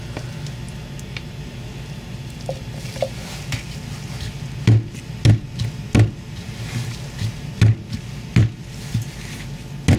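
A spoon knocking against the side of a cup of soap batter: about eight sharp taps, unevenly spaced, starting about halfway through.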